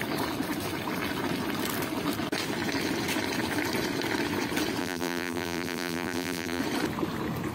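Large pot of apples boiling over a wood fire for apple pestil: a faint, steady bubbling with scattered small clicks.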